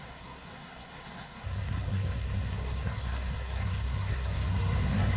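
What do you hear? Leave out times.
Narrowboat engine running at low throttle.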